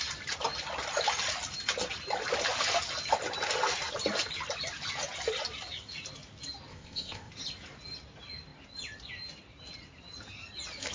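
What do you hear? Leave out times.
Clothes being hand-washed in a plastic basin of water: wet cloth swished, squeezed and rubbed, coming in bursts with quieter stretches between.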